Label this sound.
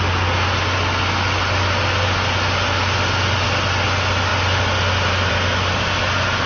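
engine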